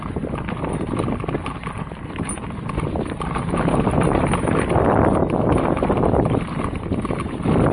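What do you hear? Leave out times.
Rattling, bumping and rustling of fast travel over a bumpy dirt trail strewn with dry leaves, mixed with wind on the microphone.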